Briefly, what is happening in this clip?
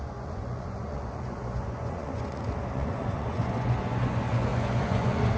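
Liebherr road-rail excavator's diesel engine running steadily as it drives along the track towing a flat wagon, growing louder as it approaches.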